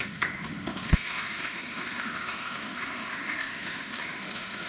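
Audience applauding in a large hall, a dense run of many hands clapping, with a sharp thump about half a second in.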